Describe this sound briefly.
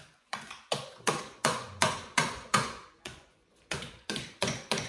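Metal potato masher working mashed potato in a stainless steel pot.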